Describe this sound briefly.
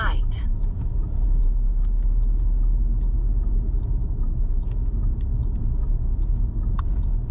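Steady low rumble of road and engine noise inside a moving car's cabin.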